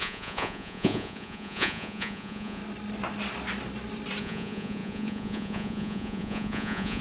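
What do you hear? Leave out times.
Paper rustling and crinkling as small taped paper pennants are handled and pressed onto a cardboard box.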